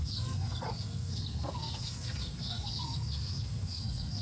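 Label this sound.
chicken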